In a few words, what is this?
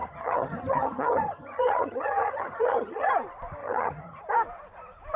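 dog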